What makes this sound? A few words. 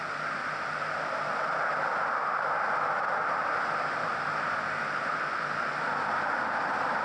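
noise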